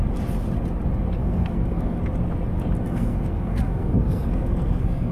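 Inside a car driving slowly over a gravel car park: steady low engine and tyre rumble, with a few faint ticks.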